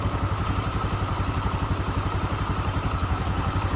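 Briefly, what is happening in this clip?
A vehicle engine idling steadily.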